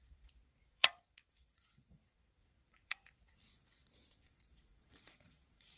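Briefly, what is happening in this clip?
A run of sharp metallic clicks and clinks with bouts of low rumbling handling noise between them.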